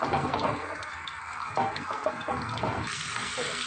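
A tarka of cumin seeds, crushed red chilli, green chillies and ginger frying in hot oil in a frying pan, sizzling with rapid crackles and pops. The crackling thins out about three seconds in as the pan is tipped over the pot of curry.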